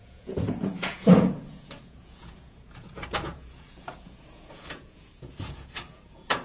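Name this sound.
handling noise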